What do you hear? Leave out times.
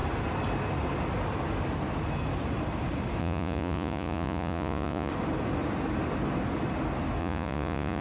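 Heavy diesel road-construction machinery running steadily: a loud, deep engine drone under a dense, unbroken noise.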